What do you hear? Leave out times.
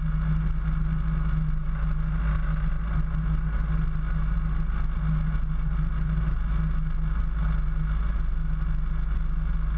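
Off-road 4x4's engine running steadily as it drives through snow, heard from a camera on its hood: an even drone with a strong low rumble and no revving.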